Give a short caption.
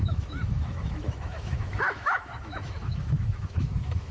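A dog barking.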